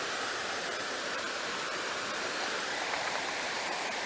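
Steady rush of a small, shallow river running over rocks.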